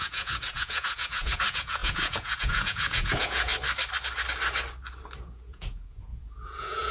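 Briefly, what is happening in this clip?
Hand sanding of dried filler on a plastic model aircraft kit.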